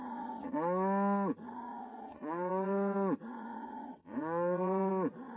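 A cow mooing repeatedly at close range: three long moos of about a second each, with the tail of another just at the start. This is the herd's lead cow calling at the gate, anxious to move now that she knows the gate is about to open.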